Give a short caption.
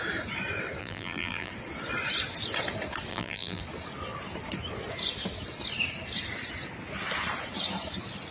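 Small birds chirping over and over.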